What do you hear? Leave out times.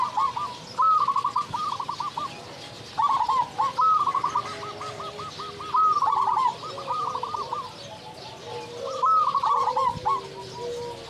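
Zebra dove (perkutut) singing.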